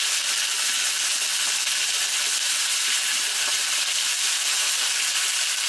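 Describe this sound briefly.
Bird-meat curry frying in hot oil in a pan: a steady sizzle.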